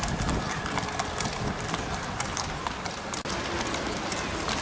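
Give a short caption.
Shod racehorses walking, their hooves clip-clopping in a loose, overlapping scatter of sharp clicks as several horses are led in hand.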